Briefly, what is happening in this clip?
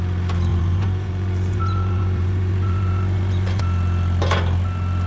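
Avant compact loader's engine running steadily as its boom and claw pull a swing frame out of the ground.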